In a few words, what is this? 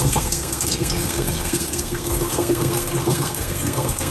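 shower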